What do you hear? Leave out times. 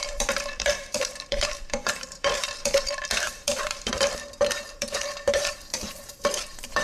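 Dried whole spices (black cardamom pods and a cinnamon stick) clicking and clinking against a pan.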